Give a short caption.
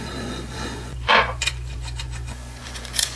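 Steel grinder parts being handled and fitted together: a square steel tube sliding into its receiver, with a few scrapes and metallic clinks of steel on steel.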